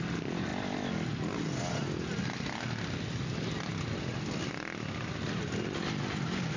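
Several dirt bikes running at low revs as they roll past one after another, their overlapping engine notes wavering up and down with small blips of throttle.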